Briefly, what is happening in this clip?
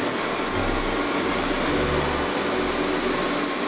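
Electric water pumps of a town pumping station running, a steady machine drone with a faint hum through it, described as quite loud.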